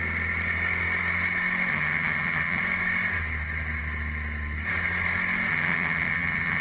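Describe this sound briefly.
ATV engine (a SYM Quadlander 300's single-cylinder four-stroke) running under way on a gravel road, its pitch rising and falling again and again with the throttle, over a steady rushing noise.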